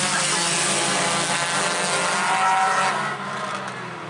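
A pack of Outlaw-class stock cars racing past at close range, their engines running hard together at full throttle. The sound drops off about three seconds in as the pack moves away down the track.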